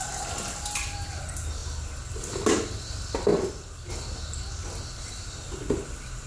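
Two clunks of a plastic bucket about a second apart, as it is set down on the concrete under a water tap, with a softer knock later, over a faint steady outdoor hiss.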